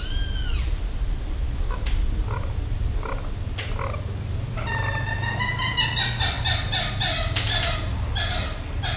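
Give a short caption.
White-headed marsh-tyrant calling: short arched notes that rise and fall, given singly several times.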